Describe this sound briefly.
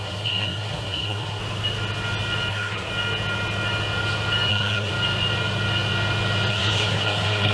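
Diesel freight train approaching and passing.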